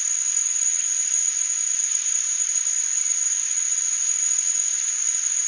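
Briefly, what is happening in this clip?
Insects trilling in one continuous, steady, high-pitched drone that doesn't break or change.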